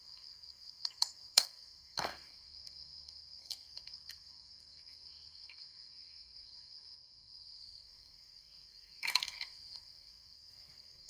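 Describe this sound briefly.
Eggs being cracked and separated by hand: sharp taps and clicks of eggshells knocked against a bowl rim and shells set down on a china plate, about nine in all, spread out with pauses between. Under them, a steady pulsing chorus of insects.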